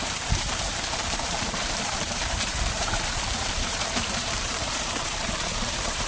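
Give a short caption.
Small waterfall.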